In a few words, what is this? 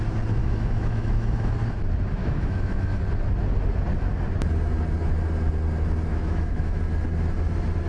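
motorcycle engine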